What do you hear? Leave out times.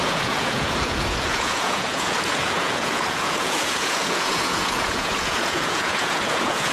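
Sea surf washing and breaking over shoreline rocks in a steady rush, with wind gusting on the microphone.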